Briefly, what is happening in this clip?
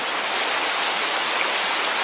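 Steady heavy rain: a dense, even hiss with no thunder.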